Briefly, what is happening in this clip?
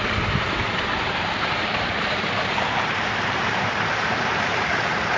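Small waterfall splashing into a rocky stream pool, a steady rushing of water.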